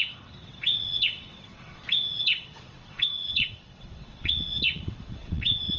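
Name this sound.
tailorbird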